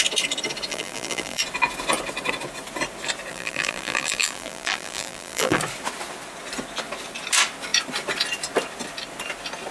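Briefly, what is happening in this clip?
Screwdriver and small metal parts clicking and tapping against the metal handle housing of an old cut-off saw as its screws are undone and the housing is worked apart.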